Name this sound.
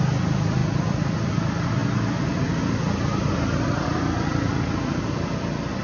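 rumble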